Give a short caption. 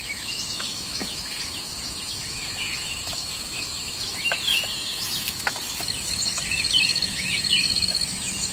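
Forest ambience.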